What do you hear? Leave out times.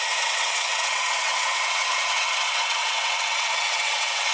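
Small bench belt sander running with a steel drawknife blade held against its abrasive belt, a steady hiss of grinding.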